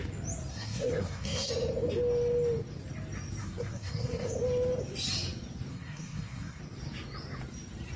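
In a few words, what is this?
dove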